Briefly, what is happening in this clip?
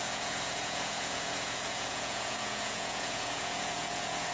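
Steady background hum and hiss of room noise, with faint steady tones running through it.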